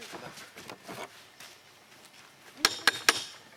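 Wrestling ring bell struck three times in quick succession about two and a half seconds in, with a bright metallic ring: the bell signalling the start of the match.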